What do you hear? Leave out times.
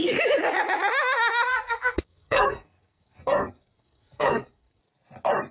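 A person laughs with a wobbling, rising voice.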